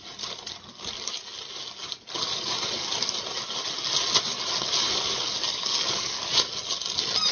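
Plastic mailer bag crinkling and rustling as hands open it and pull out a toy, faint at first and louder from about two seconds in, with a few sharp crackles.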